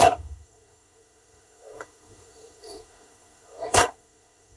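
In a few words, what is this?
magic trick gimmick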